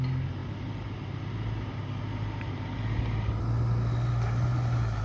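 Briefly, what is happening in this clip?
Toyota Land Cruiser troop carrier's engine pulling up a steep dirt climb.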